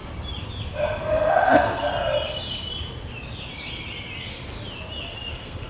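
An animal call about half a second in, lasting about a second and a half, with a short click in the middle, followed by several thin, high, wavering chirps.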